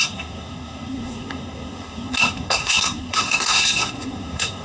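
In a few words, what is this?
spoon on dishes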